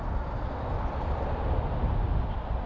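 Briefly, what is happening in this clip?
Steady road noise of a car driving on a city street.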